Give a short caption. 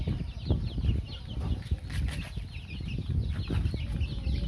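A flock of young chickens peeping and clucking as they peck at feed, with many short high chirps throughout.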